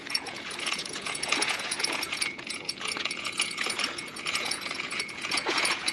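Fishing reel being cranked to bring in a hooked fish, its gears clicking and whirring in a steady run.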